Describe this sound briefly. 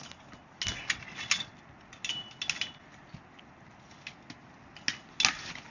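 Dry twigs and branches snapping and crackling irregularly among rustling brush as someone moves through dense pine undergrowth, with several sharper cracks.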